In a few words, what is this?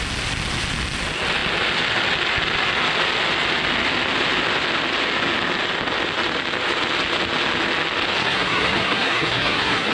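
firecrackers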